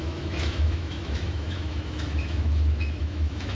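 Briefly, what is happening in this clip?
Cabin noise inside an Iveco Urbanway city bus under way: a steady low rumble from the drivetrain and the road, with a faint tone that rises and falls, and scattered knocks and rattles from the bodywork and fittings.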